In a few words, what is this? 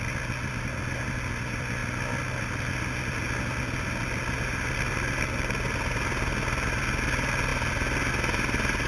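helicopter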